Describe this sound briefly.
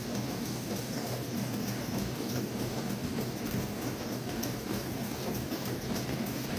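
Twin-lane tobacco-pouch-making machine running at production speed, turning printed film into pouches: a steady, fast mechanical clatter over a constant low hum.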